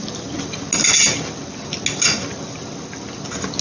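Metal fork clinking and scraping against a china plate of vegetables: a cluster of clinks about a second in, another just after two seconds, and a few faint ticks near the end.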